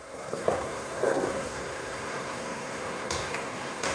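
Tomato, onion and ginger-garlic paste sizzling in hot oil in an aluminium pot: a steady frying hiss as the paste is sautéed to cook off its raw smell. A few brief scrapes and knocks from the stirring spoon against the pot come through it.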